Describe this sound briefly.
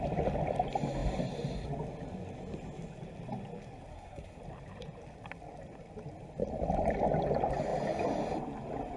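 Scuba diver breathing through a regulator underwater.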